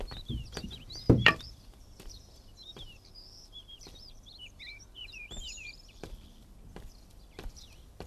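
Small birds chirping and twittering steadily in the background, with scattered light knocks and footsteps and one louder thump just under one and a half seconds in.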